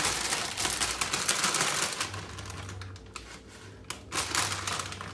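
A plastic package of fresh baby spinach crinkling and rustling as the leaves are dumped into a stainless cooking pot, in dense rapid crackles that ease off after about two seconds and pick up again briefly near the end.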